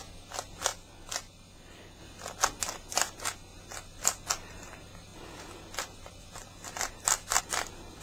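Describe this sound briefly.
Plastic 3×3 Rubik's cube being turned fast in the hands: rapid, irregular clicking and clacking of its layers snapping round, in quick runs with short pauses between them.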